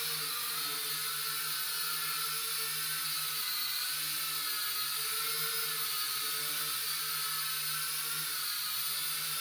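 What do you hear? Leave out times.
A few short noises.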